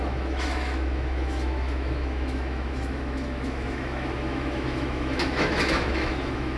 Saundatti, Near Khadi Kendra, Enfer mecanique
Karnataka, India, 23 October